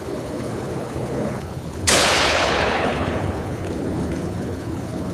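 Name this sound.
gunshot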